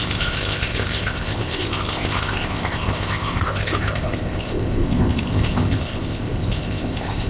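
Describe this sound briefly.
Water poured from a small plastic bucket into a stainless-steel sink, splashing onto the drain strainer: rinse water being drained off tubifex worms.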